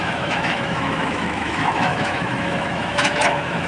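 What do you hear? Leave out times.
Tractor engine running steadily under load as it pulls a mouldboard plough through dry, cloddy soil.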